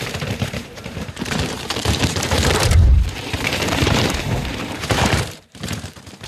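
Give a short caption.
Full-suspension mountain bike ridden fast on a forest dirt trail: tyres crunching and skidding over dirt, stones and leaf litter, broken by sharp cracks and knocks over bumps. The noise swells and fades again and again as the bike passes.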